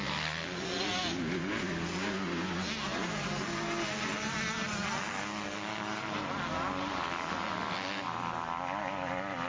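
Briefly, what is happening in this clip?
Motocross dirt bike engines running on the track, revving up and dropping back again and again as the riders work through the course.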